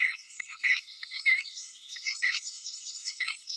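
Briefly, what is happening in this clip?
Several small songbirds singing together: overlapping high, falling trills and chirps.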